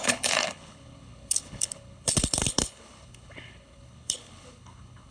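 Metallic clicks of hinged handcuffs being worked by hand: scattered sharp clicks, with a quick run of clicks about two seconds in.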